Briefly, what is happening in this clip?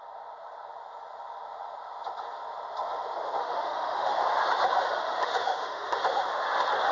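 Italo AGV 575 high-speed electric train running past the platform.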